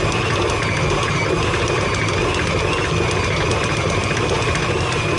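Electric tilt-head stand mixer running steadily, its flat beater churning stiff, crumbly cookie dough in a steel bowl: a motor hum with a slightly wavering high whine and a fast patter of light ticks.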